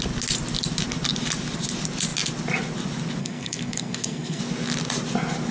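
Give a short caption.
Small plastic clicks and crackles as a battery is pried out of its stiff blister packaging with a small pocket-knife blade and fingers. The clicks come irregularly.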